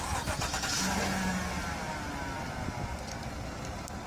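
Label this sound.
pickup engine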